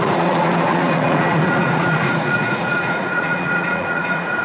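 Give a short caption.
Metro Blue Line light-rail train pulling away from the platform, its running noise slowly fading.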